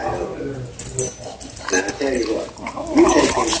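Dog whining softly in a string of short whimpers that rise and fall in pitch while it waits for a treat held out in front of it.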